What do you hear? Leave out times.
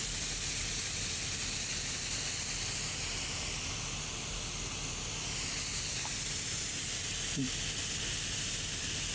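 Brownish liquid in a plastic cup fizzing steadily, a fine hiss of many small bubbles bursting at its foamy surface from a chemical reaction.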